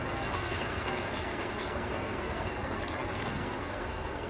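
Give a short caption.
English Electric Class 50 diesel locomotive approaching with a train of coaches, its V16 engine running with a steady drone.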